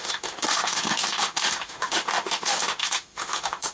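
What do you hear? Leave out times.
Thin plastic water bottle crackling as it is cut and handled, a rapid, irregular run of sharp clicks and snips.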